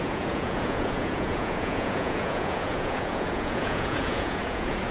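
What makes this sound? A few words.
sea waves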